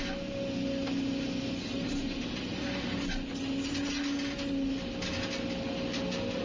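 Kobelco SK200 excavator's diesel engine and hydraulics running under load, heard from inside the cab: a steady drone with a hum that swells and dips as the boom and bucket work. Scattered scrapes and clicks come through in the middle as the bucket digs into the sand and lifts out loaded.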